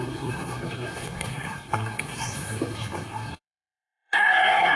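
Chickens: faint clucking over a low hum, then about four seconds in a loud drawn-out crow from a rooster.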